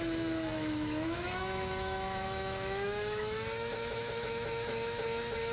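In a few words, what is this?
motorcycle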